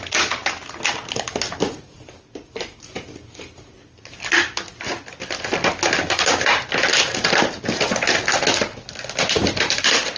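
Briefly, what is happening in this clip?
Plastic blister and cardboard packaging of a boxed action figure being handled and opened: irregular crinkling, rustling and clicks.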